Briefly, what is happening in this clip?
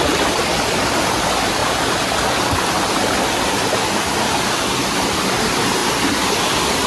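Rocky stream running over boulders and small cascades: a steady rush of water. A few brief knocks stand out along the way.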